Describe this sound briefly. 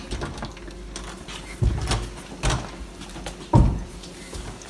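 A chrome doorknob being turned and rattled on a door, with scattered metallic clicks and dull knocks against the door.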